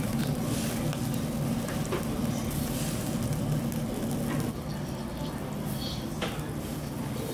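Beef offal (horumon) and meat sizzling on a wire grill over a charcoal tabletop grill, the fat crackling and popping in many small sharp pops.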